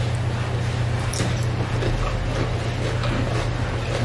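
A few faint crunches and clicks from biting into and chewing a raw cucumber slice, with the sharpest about one and a half seconds in, over a steady low hum.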